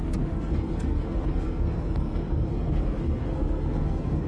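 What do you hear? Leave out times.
Steady low engine and road rumble inside a moving van, with a few faint ticks.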